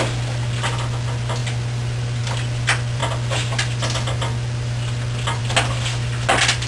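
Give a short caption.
Scattered light taps and clicks as gloved hands work beeswax strips into the groove of a wooden top bar on a paper-lined metal baking tray.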